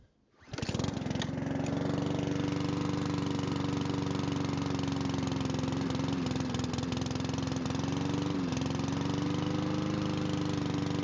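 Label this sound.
lawnmower engine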